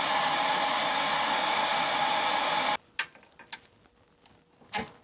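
Handheld heat gun blowing steadily with a high whine, cut off abruptly about three seconds in. A few sharp clicks of tools and hardware follow, the loudest about five seconds in.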